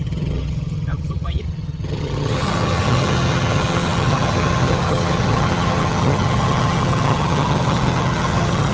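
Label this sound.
scooter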